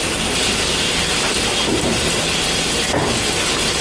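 Whole-milk béchamel sauce simmering in an enamelled pot: a faint, steady bubbling hiss. A brief soft knock about three seconds in.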